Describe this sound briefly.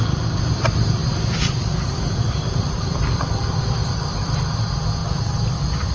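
Steady high chirring of insects over a low, even rumble.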